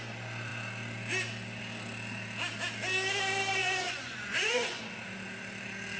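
Small nitro engine of a 1/8-scale RC short-course truck running high-pitched, its revs rising and falling repeatedly as the throttle is worked around the track.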